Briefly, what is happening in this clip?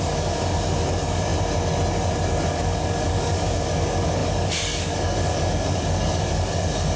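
Diesel locomotives (CSX GP40-2s) running, a steady loud low engine rumble.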